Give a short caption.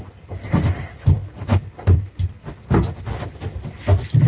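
Kitchen knife dicing boiled chicken on a wooden cutting board.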